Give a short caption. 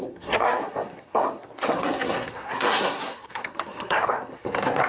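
Thin PVC-coated aluminium trim-coil cladding being pulled off a camper's wooden wall, the sheet flexing and rattling in a series of irregular noisy bursts with several thunks.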